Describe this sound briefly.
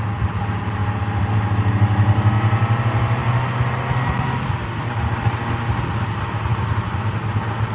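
Motorcycle engine running steadily under way.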